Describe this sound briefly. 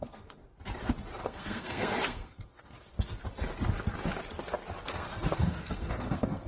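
Unpacking an intake manifold: packaging rustling and scraping.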